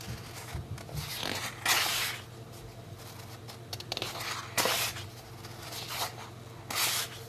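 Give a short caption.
Stiff sticker sheets rustling and sliding against each other as they are leafed through by hand, in several short bursts.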